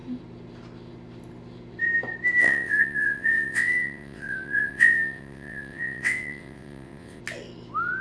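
A woman whistling a tune of short notes, beginning about two seconds in, with sharp clicks in time about every second and a quarter. Near the end one whistled note slides upward and is held.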